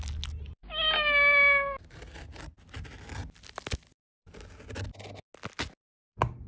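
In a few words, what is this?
cat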